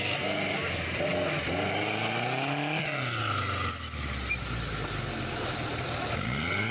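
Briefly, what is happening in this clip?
A vintage car's engine revving up and down several times.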